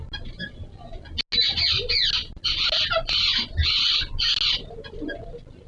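Indian ringneck parakeet giving a quick run of about six harsh, screechy calls, some sliding downward in pitch. They start about one and a half seconds in and stop a second before the end.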